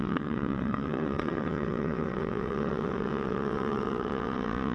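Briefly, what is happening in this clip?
CFMOTO NK400 motorcycle engine running under way.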